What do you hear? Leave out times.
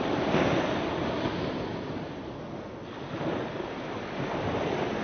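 Small Gulf of Mexico waves breaking and washing up a sand beach.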